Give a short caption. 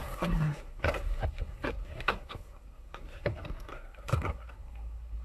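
Plastic dash trim being worked by hand: irregular clicks, knocks and scraping as the Toyota Prado's air-conditioning control panel and its plug are fitted and clipped back into the dash.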